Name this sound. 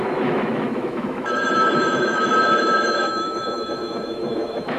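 telephone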